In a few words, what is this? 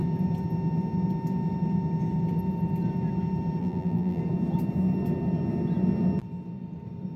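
airliner engine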